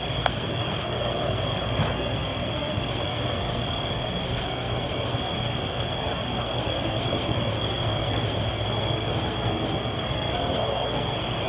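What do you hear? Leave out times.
Crickets chirping: a continuous high trill with a regularly pulsing chirp above it, and a faint low steady hum underneath.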